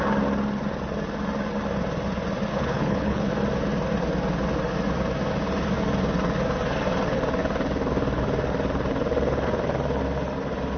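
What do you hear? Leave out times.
Airbus AS350 AStar helicopter, its main rotor and turbine running steadily in a hover.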